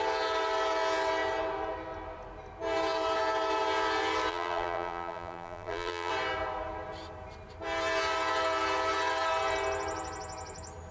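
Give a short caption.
An approaching Norfolk Southern diesel freight locomotive's air horn blowing long, long, short, long: the standard warning signal for a grade crossing.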